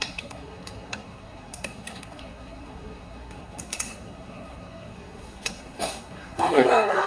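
Light clinks of spoons against small bowls and dishes, a few at a time, over room hum. About six seconds in, a group breaks into loud laughter.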